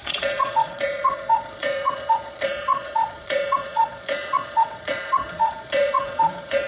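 Cuckoo clock striking nine: the bellows-pipe cuckoo call sounds nine times, a higher note then a lower one, each after a sharp strike of the mechanism. The count wheel is now back in sync, so the strike count matches the hour.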